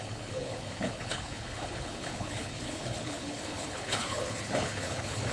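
Electric tram (a Manx Electric Railway crossbench car) running slowly over pointwork, its wheels giving a few sharp, irregular clicks over a steady low hum, growing slowly louder as it comes closer.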